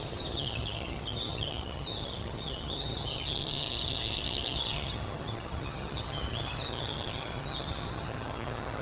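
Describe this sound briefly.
Forest birdsong: many short chirps and trilled phrases from several small birds over a steady background hiss.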